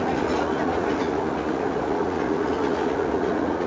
Restaurant cooking sound, Traffic Noise, Rode NT4+Zoom H4n
12 February, 18:15